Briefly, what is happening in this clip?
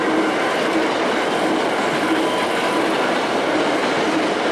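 Electric commuter train running past at a level crossing: a loud, steady rumble of wheels on rail with clickety-clack over the joints.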